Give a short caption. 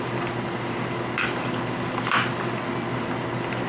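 Sheet of origami paper being folded and creased by hand: about six short, crisp paper crackles.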